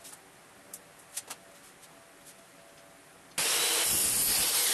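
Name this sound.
miter saw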